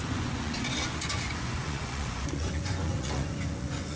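A steady low rumble, with a few light clicks about a second in.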